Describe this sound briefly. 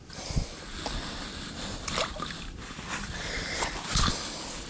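Rustling and light knocks of gear being handled on an inflatable paddle board as a phone is put away and a fishing rod is picked up.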